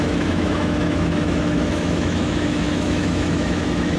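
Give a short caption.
Tugboat's diesel engines droning steadily with a low, even hum while it works a patrol vessel off the dock.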